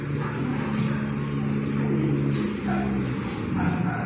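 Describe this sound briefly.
Street sound on a phone recording: a motorcycle engine running, with a few sharp cracks, the gunshots fired from the motorcycle at a parked vehicle. Voices are heard faintly in the background.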